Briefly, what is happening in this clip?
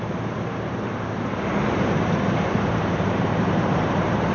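Outdoor street ambience.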